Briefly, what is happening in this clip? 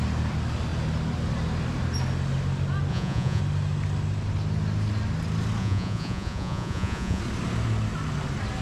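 Street traffic: car and motorcycle engines running close by, a steady low rumble that swells and shifts as vehicles pass.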